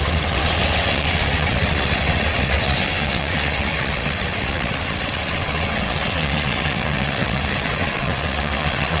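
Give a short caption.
Freight train cars rolling past: boxcars, covered hoppers, log-loaded flatcars and tank cars, their steel wheels running steadily on the rails with a strong low rumble.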